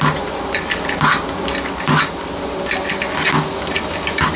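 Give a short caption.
Small open-end wrench clicking against the metal intake pipe fittings of an OS FF-240 Pegasus model engine as the nuts are worked loose.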